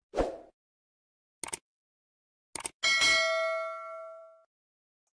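A dull thump, two quick double clicks, then a bell-like ding about two and a half seconds in that rings out and fades over a second and a half.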